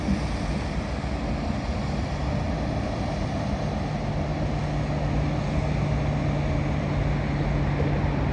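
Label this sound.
outboard motor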